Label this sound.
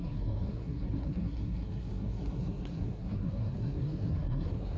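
steam locomotive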